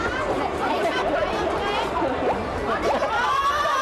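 Crowd of people chattering, many voices talking over one another, with several higher voices rising together near the end.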